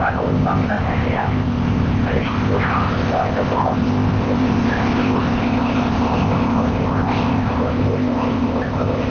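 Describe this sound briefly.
Several street stock race cars running laps of a dirt speedway oval, engines rising and falling in pitch as they pass, with an indistinct voice over the top.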